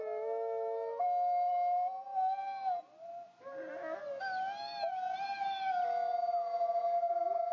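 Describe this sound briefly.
Wolves howling in chorus: several long howls held at once at different pitches, gliding slowly up and down.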